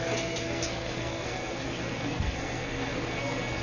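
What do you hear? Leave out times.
Steady machine hum of the pump room.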